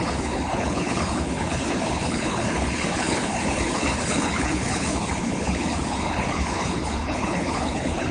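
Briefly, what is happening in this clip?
Container wagons of a long freight train rolling past steadily, the noise of steel wheels running on the rails.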